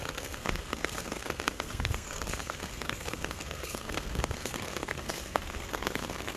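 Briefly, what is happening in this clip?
Steady rain falling.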